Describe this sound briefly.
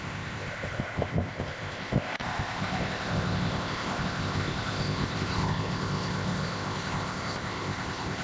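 Tractor engine running steadily with a low, even hum while towing a spiked-wheel rotary weeder.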